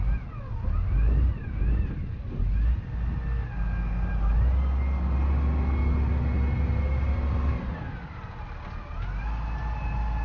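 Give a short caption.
Diesel engines of a Cat hydraulic excavator and a Cat articulated dump truck running with a deep rumble while the excavator loads dirt into the truck.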